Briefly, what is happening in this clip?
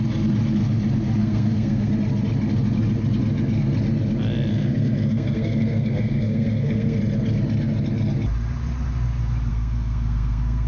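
Hopped-up 430 cubic-inch V8 of a 1947 Diamond T hot-rod truck idling with an even, heavy beat.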